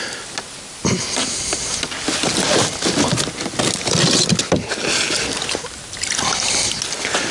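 Irregular rustling and scuffing of a winter jacket and gear being handled, with a few sharp knocks, about a second in and again about four and a half seconds in.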